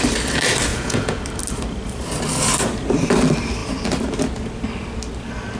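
A large cardboard box being lifted off a table and handled: a sharp knock about half a second in, with scraping, rustling and several clicks over the next few seconds, then only faint ticks.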